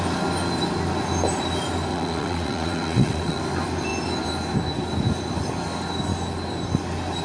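Large crawler excavator's diesel engine running steadily under load, with a thin, steady high whine over the low hum and a few short low thumps.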